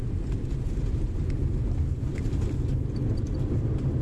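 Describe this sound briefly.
Boeing 787-8 airliner touching down and on its landing roll, heard inside the cabin.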